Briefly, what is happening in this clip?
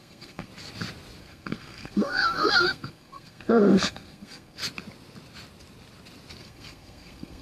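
Puppies play-fighting.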